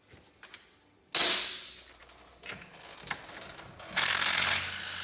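DeWalt cordless impact wrench spinning out a 12 mm crankcase bolt on a Honda VT1100 engine case. It gives a short burst with a sudden start about a second in, then a longer burst lasting about a second near the end.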